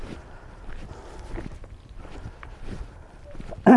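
Footsteps crunching on a stony dirt track, a soft step about every two-thirds of a second, with a short falling vocal sound from the walker right at the end.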